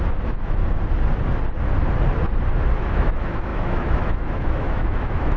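Strong wind buffeting the microphone: a loud, gusting low rumble with a hiss over it.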